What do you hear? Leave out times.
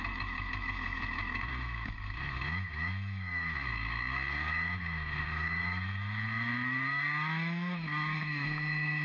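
KTM SX 144 two-stroke single-cylinder engine heard from on board while riding a track.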